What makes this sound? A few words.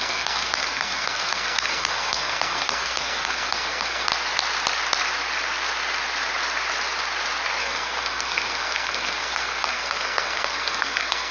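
applause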